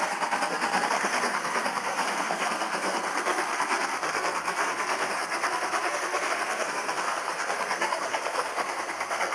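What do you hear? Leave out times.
Narrow-gauge (750 mm) steam locomotive working a train, its exhaust beats and the running gear and coaches rattling.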